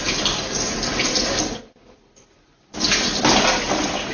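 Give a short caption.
Water running from a tap into a steel sink while a man scoops and splashes it onto his face. It is heard in five stretches, each starting and stopping abruptly, with short silences between.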